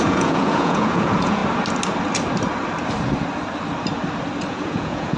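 Light metallic clicks of a spanner on the bolts and casing of a motorcycle engine as the bolts are tightened, scattered and irregular over a steady background noise.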